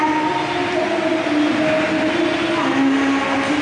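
A young girl singing into a microphone, her voice amplified through a small portable speaker, moving through long held notes.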